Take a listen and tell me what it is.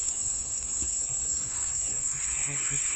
Forest Evening #1
Stereo field recording taken at 6:15PM deep in the woods of rural North Carolina on the eastern seaboard of the United States. Largely free of human sounds.